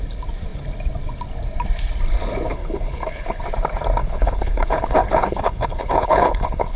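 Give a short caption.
Muffled underwater sound of a swimming pool picked up by a submerged camera: water gurgling and bubbling in uneven bursts.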